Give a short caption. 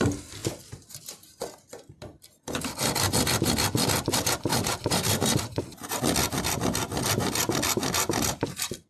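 A saw cutting through a green bamboo pole in quick back-and-forth strokes, in several long runs broken by short pauses. The quieter middle stretch holds scattered knocks and rustles.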